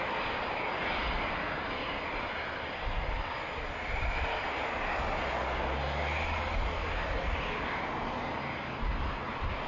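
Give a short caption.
Eurofighter Typhoon's twin Eurojet EJ200 turbofans at takeoff power, a loud steady jet noise as the fighters roll down the runway and lift off.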